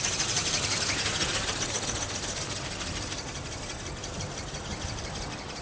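Ornithopter's small brushless motor and plastic gear train driving its flapping wings: a high steady whine with a rapid, even clatter of wing beats, slowly fading. A low rumble of strong wind on the microphone runs underneath.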